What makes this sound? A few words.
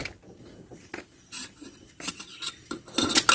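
kettle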